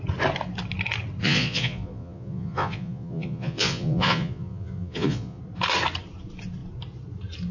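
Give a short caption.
Clear slime handled by hand, giving scattered sticky clicks and pops.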